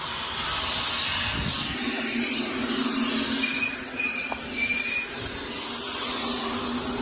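Wind rumbling on the microphone, with a steady low mechanical hum coming in about one and a half seconds in.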